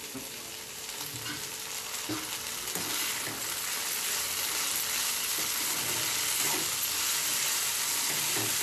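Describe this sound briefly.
Chopped okra sizzling as it fries in oil in an open pan, a steady hiss.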